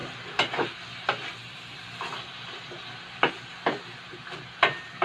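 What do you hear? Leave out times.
Wooden spatula stirring seafood and vegetables frying in a stainless steel pot: a steady sizzle with irregular sharp knocks of the spatula against the pot.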